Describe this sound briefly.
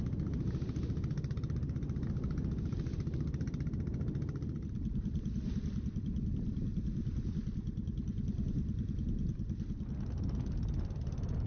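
Small wooden boat's engine running steadily under way, a dense low rumble, with water rushing and splashing along the hull.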